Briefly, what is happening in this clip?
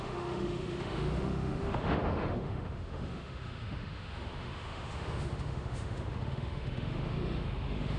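Wind buffeting the microphone of a moving motor scooter, with the scooter's engine running steadily underneath.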